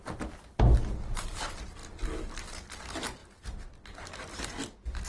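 Foil-wrapped trading card packs crinkling as they are handled and pulled from an opened cardboard hobby box, with one sharp thump about a second in.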